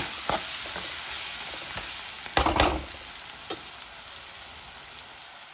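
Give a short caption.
Chicken gravy masala frying in a pan and being stirred: a steady sizzle with scrapes and knocks of the stirring utensil against the pan.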